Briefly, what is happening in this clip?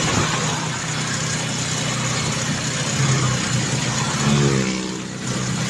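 Engine of the moving vehicle running steadily at road speed, under heavy wind and road noise.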